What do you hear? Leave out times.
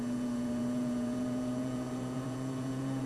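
Onboard sound of a Brabham BT21 historic Formula 3 car's one-litre racing engine at high revs, its note climbing steadily.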